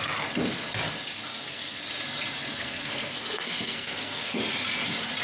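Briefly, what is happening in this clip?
A steady rushing noise, with a few sharp clicks and knocks scattered through.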